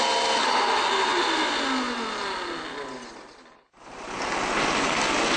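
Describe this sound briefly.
Home-built GR-5A twin-shaft turboshaft gas turbine winding down after fuel cut-off.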